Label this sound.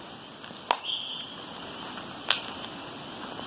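twig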